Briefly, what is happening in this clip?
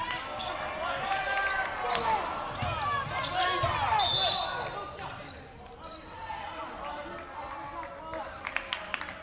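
Basketball game in a gym: a ball bouncing on the hardwood floor during play, over a steady mix of shouting players and spectator voices, with short squeaks that are typical of sneakers on the court.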